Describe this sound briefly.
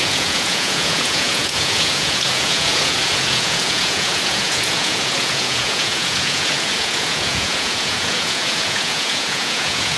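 Heavy rain pouring steadily onto flooded road and pavement, an even hiss of drops splashing into standing water.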